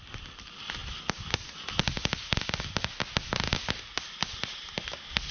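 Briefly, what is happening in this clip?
Ground fountain firework burning.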